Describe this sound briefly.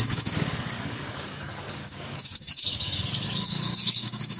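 Brown-throated sunbird (sogok ontong) calling loudly.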